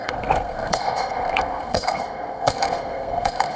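A quick string of four sharp shotgun reports, about a second apart, each followed by a fainter crack. A short duck quack sounds right at the start.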